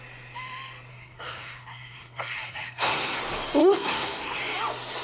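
Horror-film trailer audio playing from a phone. Faint sounds at first, then about three seconds in a loud, hissing stretch with a voice rising and falling in pitch, which cuts off suddenly.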